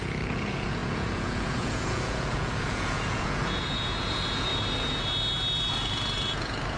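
Heavy diesel engine running steadily under a truck-mounted crane's lift, amid constant road-traffic noise. A high, steady whine joins about three and a half seconds in and lasts about three seconds.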